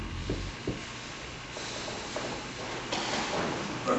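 Two people grappling on a martial arts mat: cotton gi rustling and bodies shifting on the mat, with a couple of soft thumps in the first second, over a steady hiss.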